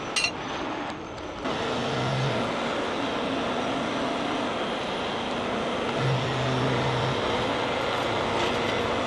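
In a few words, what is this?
tow truck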